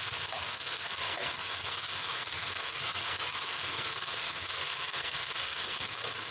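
Sliced mushrooms sizzling in hot oil in a wok as they are stirred with a metal ladle: a steady frying hiss, with a single sharp click about a second in.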